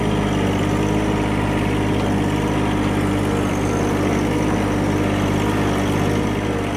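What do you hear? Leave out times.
John Deere 1-series compact tractor's three-cylinder diesel engine running at a steady pace as the tractor drives, heard close from the operator's seat.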